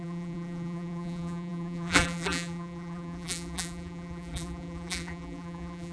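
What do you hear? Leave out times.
A steady low hum, with a few sharp knocks and clicks over it.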